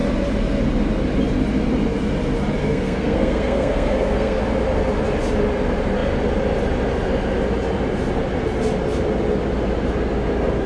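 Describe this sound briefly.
Interior running sound of a Tokyo Metro 02 series subway car: a steady rumble of wheels on rail with a motor whine.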